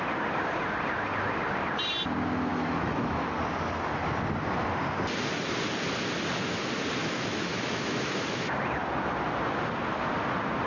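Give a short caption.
Steady city road traffic noise.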